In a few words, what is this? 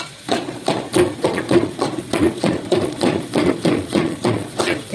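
spatula on wok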